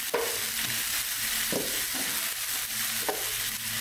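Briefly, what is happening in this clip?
Chicken legs frying in hot oil in a pan: a steady sizzling hiss, with a few short clicks of a utensil against the pan as the browned pieces are lifted out.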